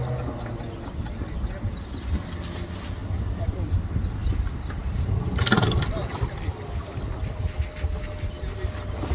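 Wind buffeting the microphone in an uneven low rumble, with faint voices in the background and a single sharp knock about five and a half seconds in.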